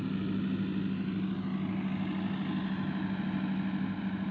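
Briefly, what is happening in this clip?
Tractor engine running steadily under load while driving a straw chopper that picks wheat straw up from the ground and blows it into a trolley: an even mechanical drone with a strong low hum.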